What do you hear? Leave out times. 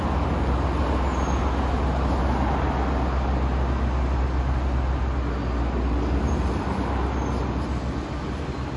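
Heavy diesel engines of a Wirtgen road milling machine and its truck tractor run steadily with a deep low hum.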